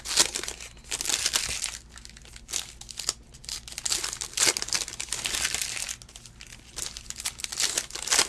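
Foil wrapper of a trading-card pack crinkling and tearing as it is ripped open by hand, then cards being handled and slid through, in irregular bursts of crackly rustling.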